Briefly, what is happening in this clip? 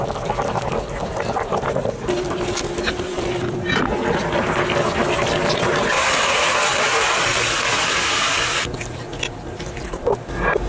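Kitchen sounds at an enamelled cast-iron pot.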